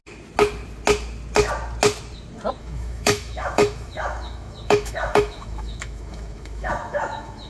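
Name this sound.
chopping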